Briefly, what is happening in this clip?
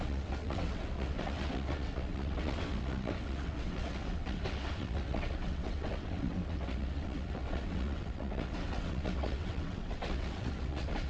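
Passenger train running at speed, heard from on board: a steady rumble and rush with wheels clicking over rail joints.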